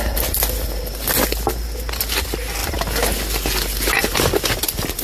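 Footsteps through dry leaf litter and twigs, with irregular crackling and snapping; the loudest crackle comes about four seconds in.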